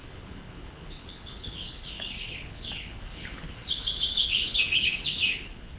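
A small songbird singing a quick run of high chirps and short falling notes. It starts a little over half a second in, grows louder in the second half, and stops shortly before the end.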